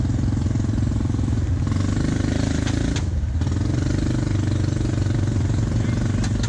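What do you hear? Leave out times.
ATV engine running steadily under load close by as it tows a stuck side-by-side out of a mud hole on a strap.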